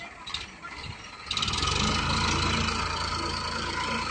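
Farmtrac 60 tractor's diesel engine working hard under load as it drives through deep sand. Its steady, loud running sets in suddenly about one and a half seconds in, after a quieter start with a few clicks.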